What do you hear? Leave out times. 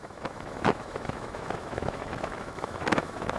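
Wind buffeting the microphone of a motorcycle being ridden, in irregular gusts with riding noise underneath.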